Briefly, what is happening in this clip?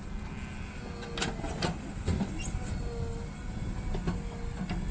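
JCB 3DX backhoe loader's diesel engine running under load as the backhoe digs a trench, with scattered sharp knocks and scrapes of the bucket working the soil.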